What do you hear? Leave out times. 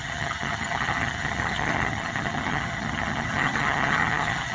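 Bobsleigh running down an ice track at speed: a loud, steady rush and rattle of the runners on the ice. Sharp knocks come as the sled jolts.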